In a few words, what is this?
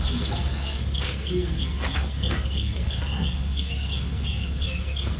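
bird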